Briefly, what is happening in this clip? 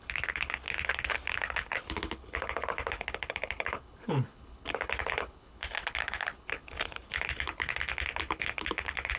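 Fast typing on a NuPhy Gem80 mechanical keyboard with stock Gateron x NuPhy Raspberry switches, mounted on silicone strips with an FR4 plate, under MSA-profile double-shot PBT keycaps. The keystrokes come in quick runs, broken by a few short pauses.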